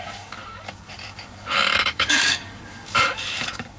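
Clattering and rustling of tools being handled at a workbench as soldering gear is picked up. The loudest burst comes about two seconds in, with a shorter one a little after three seconds.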